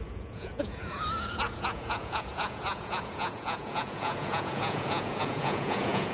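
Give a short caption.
Subway train running through the station: a steady high wheel squeal over the rumble.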